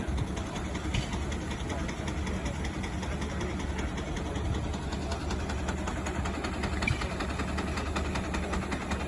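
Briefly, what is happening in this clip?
Vintage Case steam traction engine running steadily, driving a sawmill through a long flat belt, with a fast, even mechanical rhythm.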